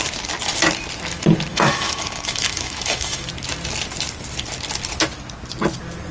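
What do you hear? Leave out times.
Small metal parts clinking and clicking as a steel cable connector is handled and fitted into a metal electrical box: scattered sharp clicks.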